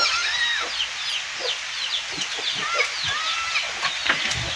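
A hen and her chicks calling: rapid, high, falling peeps from the chicks, mixed with a few longer, steadier calls, over the faint hiss of light rain.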